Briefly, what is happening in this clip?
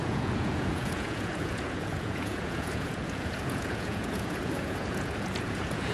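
Steady rushing outdoor ambience with scattered faint ticks and rustles.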